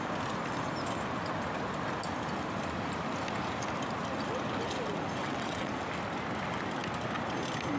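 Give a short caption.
Pair of carriage horses moving across a dirt arena while pulling a four-wheeled carriage: faint hoofbeats and wheel noise under a steady background hiss.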